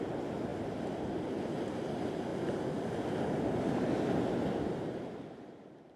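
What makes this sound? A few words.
ocean waves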